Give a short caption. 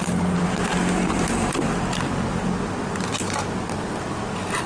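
Hands handling a small cardboard box and a clear plastic blister tray while unpacking a die-cast model car: irregular clicks, taps and crinkles of the thin plastic and card, over a faint low hum.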